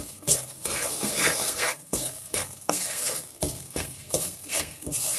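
Wooden spatula scraping and stirring semolina roasting in butter in a non-stick pan, in repeated strokes about every two-thirds of a second, with a light sizzle. The semolina has begun to release its butter, the sign that it is nearly roasted.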